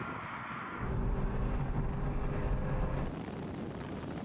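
Cars driving on a runway, engines running at low speed. About a second in, a heavy low rumble comes in and lasts a couple of seconds before dropping back.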